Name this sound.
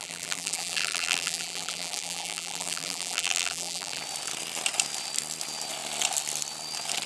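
brush cutter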